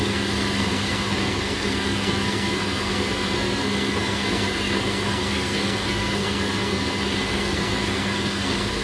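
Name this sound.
washing machine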